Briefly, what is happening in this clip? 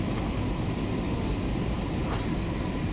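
Steady cabin noise inside an Airbus A320neo airliner descending through cloud: the engines and the rush of air along the fuselage make a constant low roar, with a faint steady hum above it.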